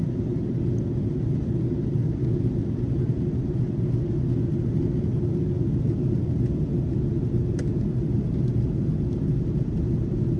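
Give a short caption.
Steady low rumble of airflow and engines inside the cabin of an SAS Airbus A330-300, whose engines are Rolls-Royce Trent 700s.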